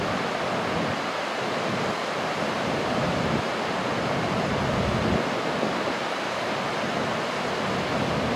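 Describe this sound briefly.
Steady rush of river rapids, with wind buffeting the microphone in a low rumble that comes and goes.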